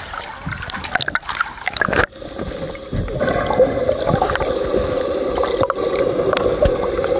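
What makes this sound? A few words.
water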